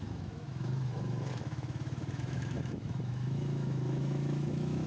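Small motorcycle engine running steadily, louder at the start and again over the last two seconds, softer in between.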